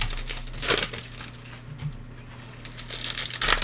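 Foil trading-card pack wrappers crinkling as packs are handled and opened and cards are pulled out, in a few loud crinkles right at the start, about a second in and again near the end.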